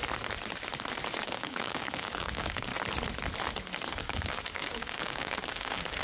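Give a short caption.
Steady rain falling, heard as a dense run of many small drops ticking in quick succession.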